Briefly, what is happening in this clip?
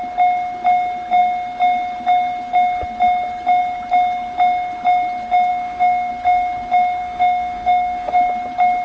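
Japanese railway level crossing alarm sounding its unusual 'pen pen' tone.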